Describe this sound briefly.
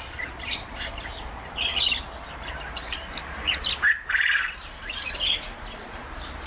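Several caged domestic canaries chirping and calling, with many short high chirps scattered and overlapping throughout, over a steady low rumble.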